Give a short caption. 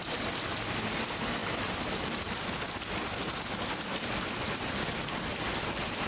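Torrential rain pouring onto asphalt and the surrounding roofs and cars: a steady, dense hiss.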